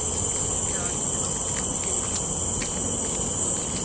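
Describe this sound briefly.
Steady, high-pitched chorus of forest insects.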